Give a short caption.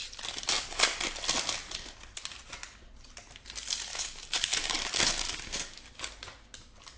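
Foil wrappers of Panini Mosaic football card packs being torn open and crinkled by hand, in repeated bursts.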